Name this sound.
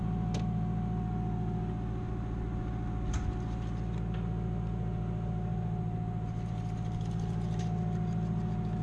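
machine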